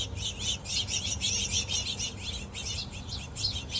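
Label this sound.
house finch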